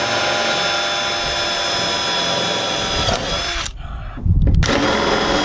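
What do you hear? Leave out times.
Cordless drill drilling holes through a widebody fender panel on the car body.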